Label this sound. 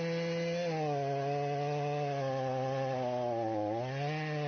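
chainsaw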